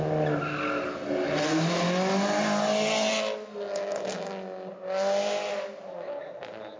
14 speeding up & down race car
moving to screech speeding car
automobile, car, race-car, screeching, tires, vroom